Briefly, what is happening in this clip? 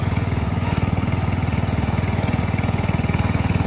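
Engine of a Sasaki NU425 ride-on garlic planter running steadily as the machine drives on its rubber crawler tracks.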